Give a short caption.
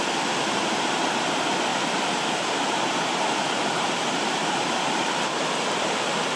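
Rocky stream flowing over small cascades and boulders: a steady, even rush of water with no breaks.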